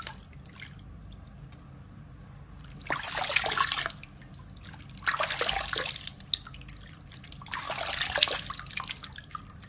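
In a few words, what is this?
water splashing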